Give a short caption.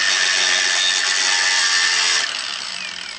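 Angle grinder with a thin cut-off disc cutting through a sheet of steel: a loud, steady grinding screech.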